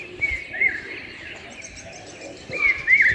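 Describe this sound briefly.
Wild birds calling and chirping over a steady background chorus.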